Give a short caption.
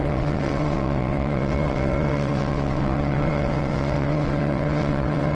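Fishing boat's engine running steadily while the boat is under way.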